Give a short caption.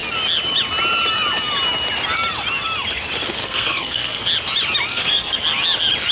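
A dense chorus of many birds calling, with many short calls that rise and fall in pitch, overlapping one another.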